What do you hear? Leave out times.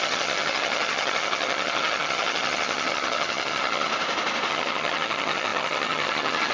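Chinese QJ-class 2-10-2 steam locomotive working hard under load: a rapid, steady beat of exhaust chuffs from the stack, growing slightly louder as the engine approaches.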